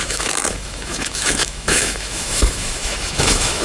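1000D Cordura nylon backpack fabric and hook-and-loop flaps being handled: a series of short, separate rasps and rustles, with a dull knock about two and a half seconds in.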